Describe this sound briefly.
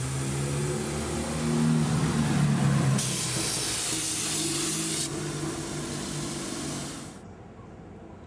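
Compressed-air paint spray gun spraying paint onto a camper van's bodywork.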